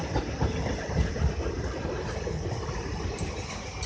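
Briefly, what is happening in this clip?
Passenger coaches of an Indian Railways express train rolling past at close range: a steady rumble of wheels on rails with irregular knocks.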